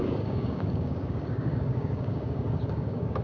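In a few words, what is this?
motorcycle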